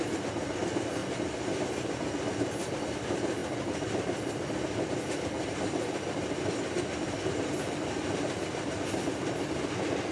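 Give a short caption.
Loaded iron ore wagons rolling past: a steady rumble of steel wheels on the rails, with light clicking throughout.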